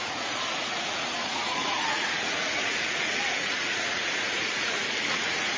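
Steady rush of falling water from a waterfall, with faint voices in the background.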